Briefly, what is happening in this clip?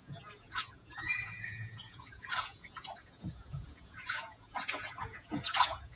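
Steady high-pitched drone of insects in a mangrove forest.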